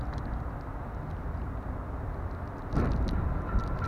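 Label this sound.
wind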